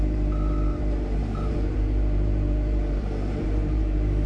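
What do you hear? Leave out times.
A Liebherr crawler excavator's diesel engine and hydraulics work as it lowers its boom on the lowbed trailer, over a steady low diesel drone.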